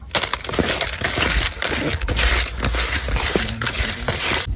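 Coarse salt and chunks of eel being rubbed and scrubbed together by hand in a plastic basin: a gritty, crunching scrubbing that starts about half a second in and stops shortly before the end. The salt scour strips the slime off the eel skin.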